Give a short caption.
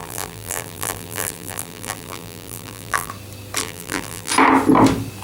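Small irregular clicks and ticks of a screwdriver working countersunk screws through an acrylic base plate into a plastic support block.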